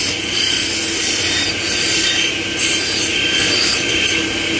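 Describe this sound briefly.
Steel plier blanks being ground against a motor-driven abrasive grinding wheel: a steady, loud rasping grind over the whine of the spinning wheel.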